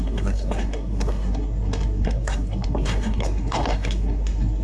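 Fried fish simmering in brown sauce in an aluminium pot, crackling and popping steadily, with a metal spoon clicking and scraping against the pot as sauce is spooned over the fish. A steady low hum runs underneath.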